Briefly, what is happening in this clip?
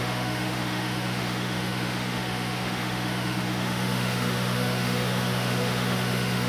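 Diesel engine of a 30 kW standby generator running steadily on its test run.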